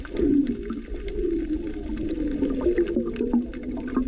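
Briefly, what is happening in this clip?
Muffled underwater sound picked up by a submerged camera during a night dive.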